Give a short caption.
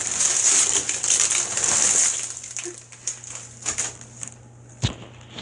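Potato chips being poured and shifting in a dry bathtub.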